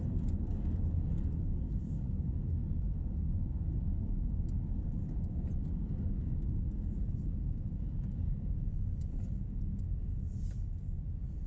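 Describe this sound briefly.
Steady low rumble of a moving car's road and engine noise heard from inside the cabin.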